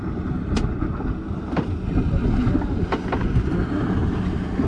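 Wind buffeting the microphone on an open boat at sea, a steady low rumble with water noise, broken by a few sharp clicks about a second apart.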